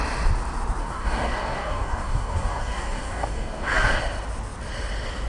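A walker's breathing close to the microphone, out of breath from climbing a hill, with one louder breath about three and a half seconds in.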